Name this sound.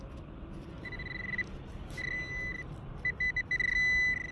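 metal detector pinpointer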